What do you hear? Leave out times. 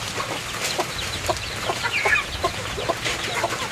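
Shamo-Sasso cross chickens clucking, with short calls and scattered sharp clicks and taps.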